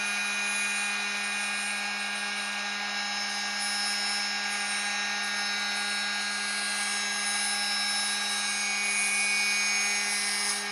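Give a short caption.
CNC router spindle running at steady high speed with a constant whine while its cutter mills a pocket into a laminated hardwood block.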